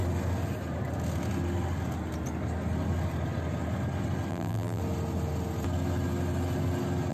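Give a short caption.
Zyryanin tracked all-terrain vehicle's engine running steadily under way, heard from inside the cab, its note shifting a few times as engine speed changes.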